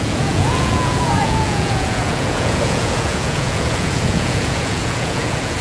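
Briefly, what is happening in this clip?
Heavy ocean surf surging and breaking among coastal rocks: a steady rush of churning white water.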